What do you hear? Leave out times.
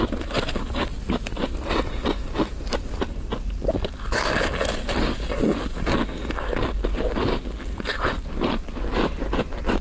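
Powdery ice being bitten and chewed close to the microphone: dense, rapid crackling crunches throughout, with a few louder bites standing out.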